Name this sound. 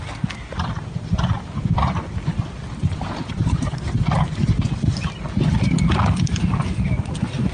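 horse hooves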